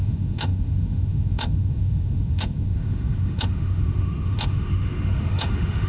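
Wall clock ticking slowly and evenly, one tick a second, seven ticks, over a low steady hum.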